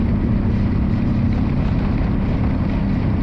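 Vehicle driving along a paved road: a steady low engine and road rumble with some wind noise.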